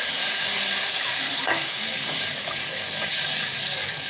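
Butter-and-flour roux sizzling in a steel frying pan as milk is added, stirred with a wooden spatula. The hiss is steady, with a couple of sharp taps from the stirring.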